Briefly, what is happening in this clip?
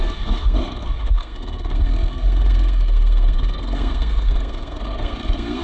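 KTM enduro motorcycle engine revving up and down again and again as the rider works the throttle on a rough, rocky climb, with the bike rattling and knocking over rocks and a heavy low rumble.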